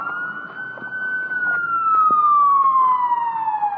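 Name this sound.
siren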